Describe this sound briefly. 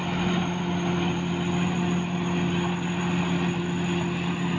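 Combine harvester running while it cuts standing corn: a steady engine and machinery drone with a faint high whine.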